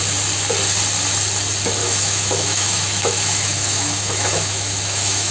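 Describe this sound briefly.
Okra, sliced onions and green chillies frying in a non-stick kadhai, with a steady sizzle.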